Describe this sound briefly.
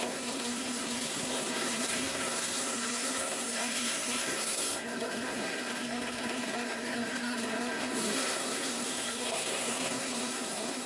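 Bandsaw running steadily, its blade cutting with a continuous rasping hiss over the motor's hum.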